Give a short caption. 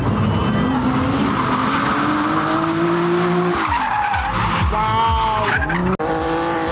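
Drift cars sliding at speed, their engines revving up and down again and again over the rush of skidding tyres.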